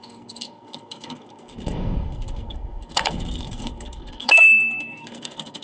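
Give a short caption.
Small clicks and clinks of the garbage disposal's discharge elbow, gasket and metal collar being handled and fitted to the unit's side outlet.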